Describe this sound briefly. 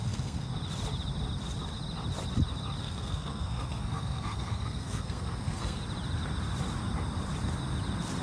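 Insects trilling, a high, finely pulsing drone that fades in and out.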